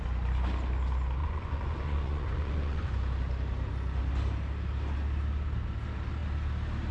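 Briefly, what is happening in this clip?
Street traffic.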